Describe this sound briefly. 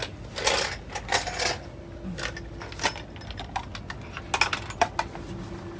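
Scattered light knocks and metallic clinks.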